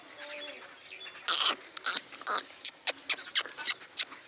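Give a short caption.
Totapuri goat feeding on green fodder close to the microphone.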